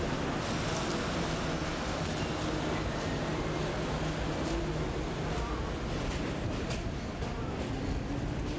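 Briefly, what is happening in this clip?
A New York City Subway train pulling out of a station: a steady loud rumble with a slowly rising motor whine.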